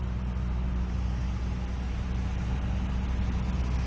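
Cessna 172 single-engine airplane's engine and propeller running steadily in cruise, heard inside the cabin.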